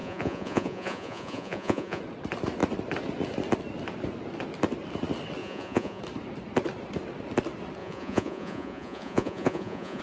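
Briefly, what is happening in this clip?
Many fireworks and firecrackers going off at once: a dense, continuous crackling with frequent sharp bangs at irregular intervals.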